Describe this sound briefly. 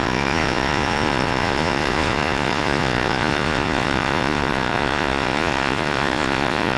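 Two G class diesel-electric locomotives hauling a container freight train approach and pass.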